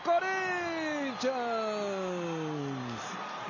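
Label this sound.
commentator voice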